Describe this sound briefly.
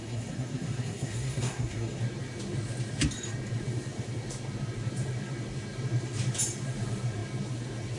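Steady low hum of kitchen machinery under the clicks and knocks of handling.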